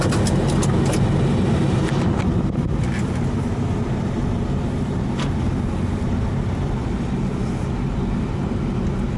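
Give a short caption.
Ford F250's 7.3-litre turbo-diesel V8 heard from inside the cab while driving.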